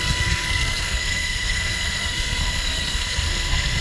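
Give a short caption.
MH-60 Jayhawk helicopter in flight, heard from inside its cabin with the side door open: a steady, loud drone of twin turboshaft engines and rotors, with a heavy low rumble, a steady high-pitched whine and a rushing noise.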